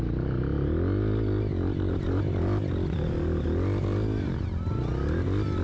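Honda CRF trail bike's single-cylinder four-stroke engine running under way, its revs rising and falling continuously as it picks through rough ground.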